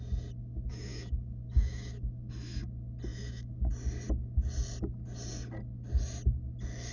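Barn owl nestlings giving their rasping, hissing begging calls (the chicks' "snoring"), about one every two-thirds of a second. Knocks and scrapes come from the chicks shuffling against the wooden nest box, and a steady low electrical hum runs underneath.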